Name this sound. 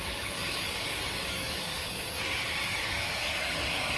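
angle grinder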